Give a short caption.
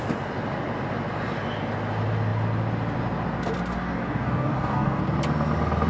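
Scania 164 L 480's V8 diesel engine pulling the truck up through the gears, heard from inside the cab.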